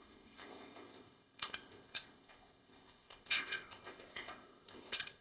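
Scattered light metallic clicks and taps of a hex key working the guide-bearing adjustment on a JET 14-inch bandsaw's upper blade guide, as the bearings are set close to the blade without touching it. The sharpest click comes about three and a half seconds in.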